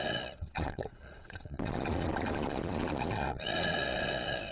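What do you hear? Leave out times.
A snorkeler breathing loudly through a snorkel tube.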